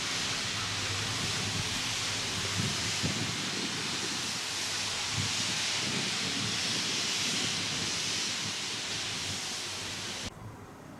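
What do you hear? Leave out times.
Steam hissing loudly from a small tank steam locomotive as it moves slowly away.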